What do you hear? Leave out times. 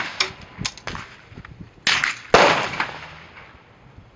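Rifle shots on a firing range.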